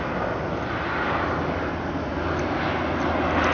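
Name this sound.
aircraft engine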